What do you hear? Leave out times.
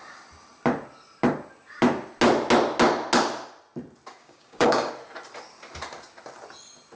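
A plastic-faced mallet striking a steel hole punch to cut holes through a leather belt.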